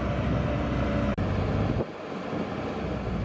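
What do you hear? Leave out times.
Heavy diesel engines running.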